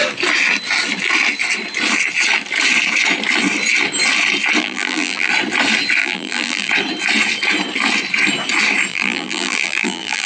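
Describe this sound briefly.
Hand milking: two hands alternately squirting streams of milk from a cow's teats into a metal pail of frothy milk, in a fast, steady rhythm of squirts.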